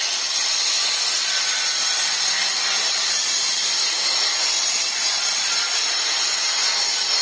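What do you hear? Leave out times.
Handheld electric marble cutter with a diamond blade dry-cutting a granite slab.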